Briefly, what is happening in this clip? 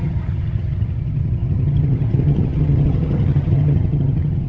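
Motorcycle heard onboard with heavy wind on the microphone. Its engine note climbs.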